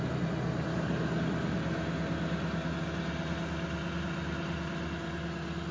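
A 2010 Toyota Tundra's engine idling steadily, heard from inside the cab as an even low hum.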